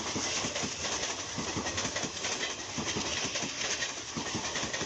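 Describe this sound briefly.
Diesel locomotive hauling a long passenger train, approaching and passing close by.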